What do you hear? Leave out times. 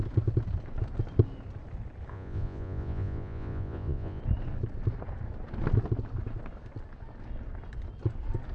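Mountain bike rattling and clattering down a rocky, rooty trail, heard close up from an on-bike camera: tyre rumble, chain and frame rattle, and many short knocks as the wheels hit rocks.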